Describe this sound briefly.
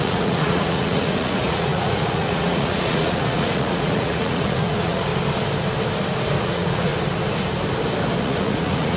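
CNC laser cutter cutting 1 mm mild steel sheet: a steady hiss of assist gas and machine noise, with a steady hum beneath.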